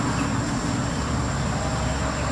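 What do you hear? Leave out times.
Outdoor ambience: insects droning a steady, high-pitched note over a low background rumble.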